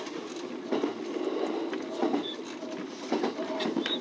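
Local electric train running, heard from inside the driver's cab: a steady rumble of wheels on rail, with a few sharp clicks as the wheels pass over rail joints and points on the approach to a station.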